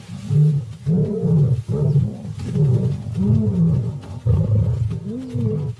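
Lions growling and snarling at each other in a quick series of short, rough growls, about one a second, that stops just before the end. It is the sound of an aggressive stand-off between a lioness and an intruding male.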